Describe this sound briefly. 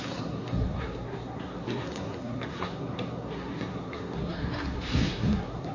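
Close-up eating sounds: chewing, small crunches and wet squishes as fried chicken skin and meat are torn by hand and dipped in gravy, over a faint steady hum.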